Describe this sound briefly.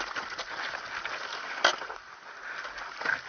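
Dirt bike picking its way up a rocky, overgrown gully: irregular crackling and clicking from tyres on stones and brush against the bike.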